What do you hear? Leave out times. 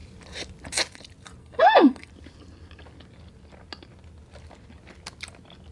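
Close-up mouth sounds of eating seasoned fries.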